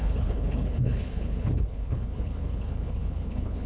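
A car's engine idling with a steady low rumble, heard from inside the cabin, with a few short knocks about one and two seconds in.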